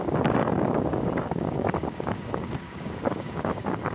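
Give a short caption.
Wind buffeting the microphone of a moving motorcycle, gusty and loud, with the motorcycle's engine running steadily underneath.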